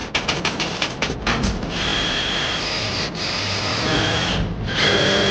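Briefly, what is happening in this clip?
Cordless drill-driver driving screws into pine boards.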